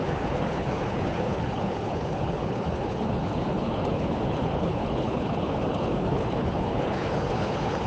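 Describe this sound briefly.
Ocean surf on a sandy beach: a steady, deep rushing noise with no distinct single waves, dipping slightly for a moment late on.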